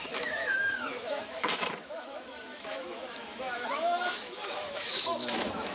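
Voices talking throughout, with a sharp knock about one and a half seconds in. Near the end comes a short rushing hiss as dry jasmine rice is poured into a stainless steel bowl.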